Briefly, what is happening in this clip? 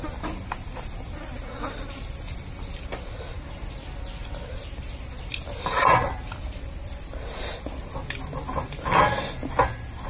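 Mouth sounds from eating raw beef.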